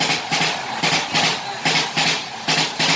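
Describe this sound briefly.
Samaleswari Express passing close alongside.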